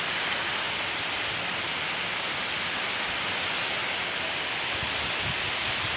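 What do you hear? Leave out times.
Heavy typhoon rain pouring steadily onto leaves and a thatched roof, a dense unbroken hiss.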